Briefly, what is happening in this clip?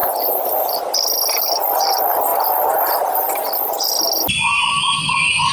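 Crickets and other insects chirping: repeated short high chirps over a steady hiss.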